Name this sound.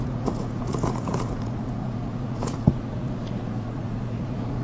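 jewelry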